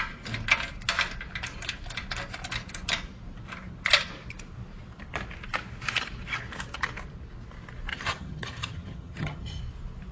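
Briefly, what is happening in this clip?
Ratchet and spark plug socket clicking and clinking in irregular short runs as new spark plugs are threaded into the Honda Civic's cylinder head by hand, not yet torqued.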